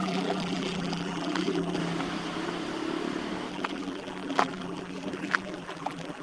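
Steady outdoor background noise with a low hum that fades out about halfway through, and two sharp clicks about four and five seconds in.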